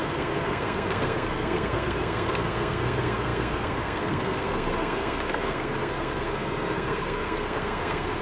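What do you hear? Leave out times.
Inside an MCI D4000 coach under way: the Detroit Diesel Series 60 diesel engine and road noise running steadily.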